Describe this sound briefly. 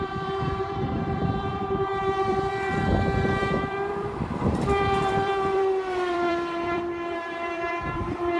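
Indian Railways electric locomotive horn sounding in two long blasts.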